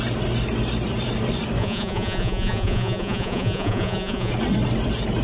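Wire whisk stirring boiling maja blanca mixture in a large stainless steel pot: a soft swishing that pulses with each stroke, over a steady low hum.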